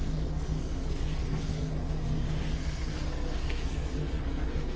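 Steady low hum of an electric motor, with a hiss of water spraying over it.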